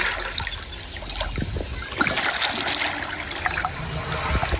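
Water splashing and sloshing as large river fish thrash at the surface close to the bank, with many small irregular splashes.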